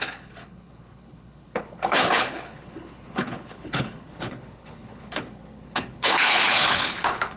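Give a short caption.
Mechanical one-armed-bandit slot machines being played: a string of sharp metallic clicks and clunks.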